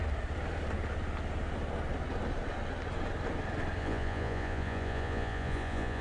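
Motorcycle engine running steadily while riding, with a heavy low rumble on the microphone.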